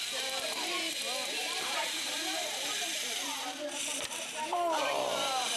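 Several children talking at once, too overlapped to make out words, over a steady hiss.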